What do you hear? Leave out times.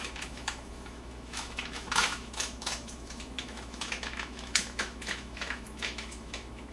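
Plastic packet of shredded mozzarella crinkling in the hands as the cheese is shaken out over the dish: a scatter of small, irregular crackles and clicks.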